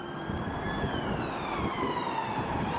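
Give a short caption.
Fire engine siren on an emergency run.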